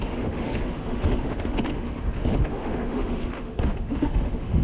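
Mountain bike tyres rolling and crunching over loose gravel and rocks, with many sharp clicks and knocks as the bike rattles over the bumps and a steady low rumble of wind on the microphone.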